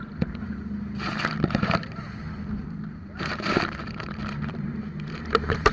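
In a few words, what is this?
jet boat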